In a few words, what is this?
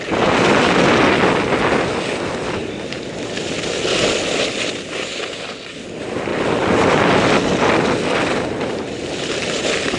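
skis on snow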